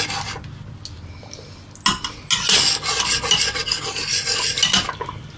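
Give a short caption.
Metal spoon stirring thick fish soup in a stainless steel pot, a soft scraping broken by several sharp clinks of the spoon against the pot.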